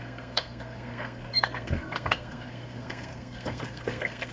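A wooden spoon stirring chicken stock into a thick, creamy chicken pot pie filling in a nonstick pan, giving wet stirring sounds with scattered light clicks and knocks of the spoon against the pan.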